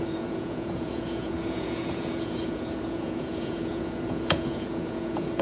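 Straight razor honed on a wet Shapton 5000-grit whetstone: faint swishing strokes of the blade over the stone, with two light clicks of the razor on the stone near the end. A steady hum runs underneath.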